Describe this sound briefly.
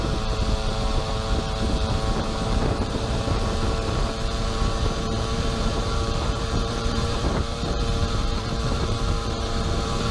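Small 50cc two-stroke pocket-bike engine on a motorized bicycle running under way, holding a steady, unchanging pitch at cruising speed.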